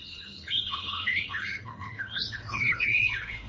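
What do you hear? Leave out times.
Orange-headed thrush singing: a varied run of quick whistled phrases and chattering notes that rise and fall, coming in bursts with short pauses, over a low steady background rumble.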